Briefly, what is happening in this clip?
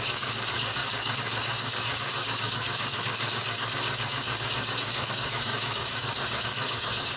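American Flyer 287 steam locomotive running steadily.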